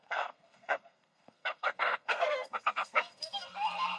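Chickens clucking and squawking in short calls: a few scattered ones at first, then coming thick and fast over the last two seconds.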